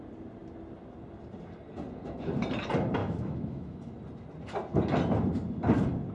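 Network Rail HOAF ballast hopper wagons rolling slowly past, their wheels clattering over the rail joints in two loud bursts as the bogies go by, over a steady low rumble.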